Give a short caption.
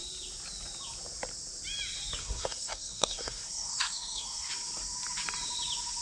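Tropical forest ambience: a steady high drone of insects with birds calling over it in short, falling chirps.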